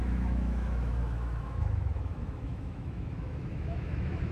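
A motor vehicle engine running steadily with a low rumble that shifts pitch about one and a half seconds in.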